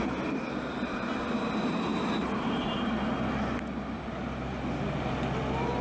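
Electric Alstom Citadis tram passing close by, its wheels rumbling steadily on the rails with a faint high whine. A sharp click about four seconds in, after which the sound settles to a steadier low hum with street noise.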